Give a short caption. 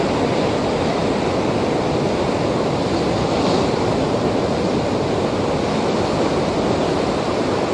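Surf breaking on a rocky shore: a steady, unbroken wash of ocean waves.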